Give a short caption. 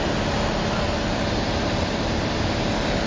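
Cessna 182's piston engine and propeller droning steadily at cruise, heard inside the cockpit.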